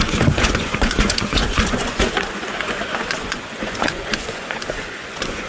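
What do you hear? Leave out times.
Mountain bike rattling and knocking over a rough, rocky trail, with tyres crunching on loose ground and many irregular clicks and knocks.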